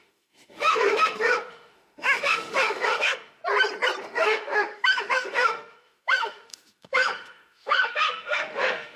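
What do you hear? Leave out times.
Several dogs barking in rapid, overlapping volleys, with short breaks between the bursts.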